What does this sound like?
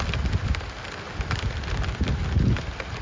Soundscapes > Nature
Light Rain turning into Rainstorm
It startet to rain and i began to record it from my balcony. The rain turned into a full Rainstorm with hail and thunder
weather, thunder, storm, wind, nature, field-recording, lightning, hail, thunderstorm, rain